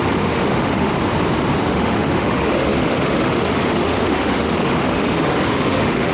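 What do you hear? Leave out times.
Barachukki Falls, a large multi-tiered waterfall on the Kaveri River running high with water, rushing loudly in a steady, even wash of noise.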